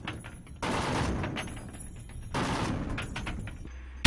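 M2 Browning .50 calibre heavy machine gun firing bursts of automatic fire. Two longer bursts come about one and two and a half seconds in, and a couple of sharp, loud reports come near the end.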